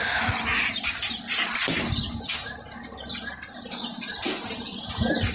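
A pigeon's wings flapping as it is tossed up by hand and flies off, followed by a few sharp clicks, the loudest about two seconds in.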